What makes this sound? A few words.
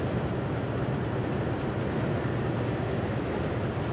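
traffic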